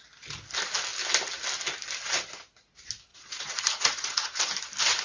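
Paper candy wrapper of a Mallow Cups package crinkling in several bursts with short pauses as the chocolate cups are slid out and the empty wrapper is handled.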